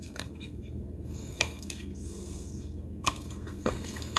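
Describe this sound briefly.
Hands flexing a silicone mold to demold a cured Cement All casting: scattered sharp clicks and taps, with soft peeling and rustling between.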